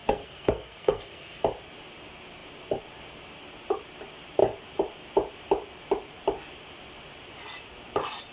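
Large kitchen knife chopping peeled potatoes into cubes on a thick wooden chopping block: about a dozen sharp knocks of the blade on the wood in two uneven runs, then a short scraping noise near the end.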